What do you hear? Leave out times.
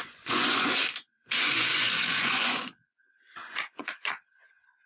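Metal needles of a Severyanka-type domestic knitting machine being handled in the needle bed and pushed forward to working position with a needle-selector comb.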